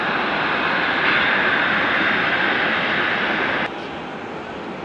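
Jet airliner engine noise heard from a distance across the airfield, a steady rush that grows a little louder about a second in. It cuts off abruptly near the end, leaving a quieter steady rush.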